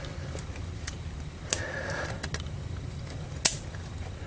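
Scattered sharp clicks and taps as hands work a plastic quick-connector clip and the transmission cooler line fittings under a Jeep Wrangler JK, over a steady low hum. The two loudest clicks come about two seconds apart.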